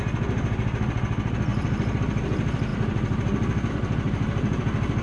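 Gasoline engine of a Woodland Mills HM130 portable sawmill running at a steady speed, a steady even engine sound with a fast regular pulse, while the saw head is set for the next cut.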